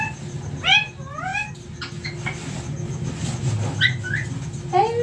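Indian ringneck parakeet giving several short calls that glide up and down in pitch, over a steady low hum.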